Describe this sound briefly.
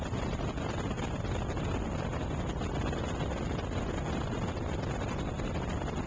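Light aircraft's engine and propeller droning steadily, heard from inside the cabin with a loud rush of air.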